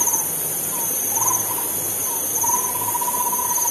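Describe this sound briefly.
Insects drone steadily and high.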